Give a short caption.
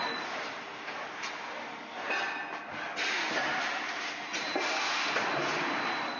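Automated plastic flower pot production line running: thermoforming, conveyor and hole-punching machinery give a dense clatter of knocks and hiss.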